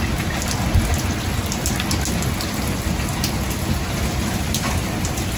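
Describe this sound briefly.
Light rain: scattered drops ticking over a faint steady hiss.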